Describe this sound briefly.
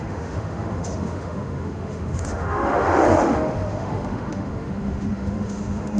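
Motor vehicles passing: three swells of car noise rise and fade over a steady low rumble.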